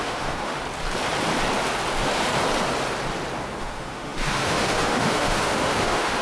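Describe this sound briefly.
Ocean surf: waves breaking and washing in.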